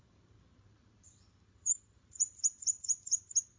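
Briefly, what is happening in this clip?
Kemade kepala merah (red-headed flowerpecker) calling in six bursts of rapid, high, sharp chirps.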